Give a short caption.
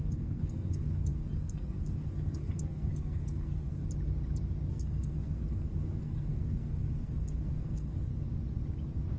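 A steady low rumble with a constant low hum under it, and many short, faint high ticks scattered throughout.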